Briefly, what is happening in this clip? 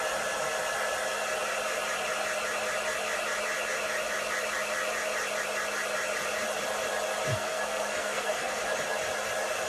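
Handheld hair dryer running steadily on one setting: a constant rush of blown air with a steady motor whine.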